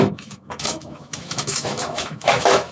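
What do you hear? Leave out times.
Irregular clicks and knocks of small plastic, rubber and brass handle parts being handled and fitted together on a workbench.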